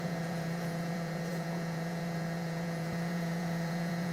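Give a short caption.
Steady electrical hum: one low tone with several fainter higher tones above it, unchanging throughout.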